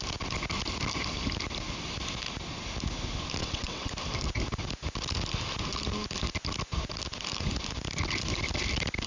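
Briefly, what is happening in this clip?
Typhoon wind buffeting the microphone over rough, breaking sea waves, muffled and fairly faint.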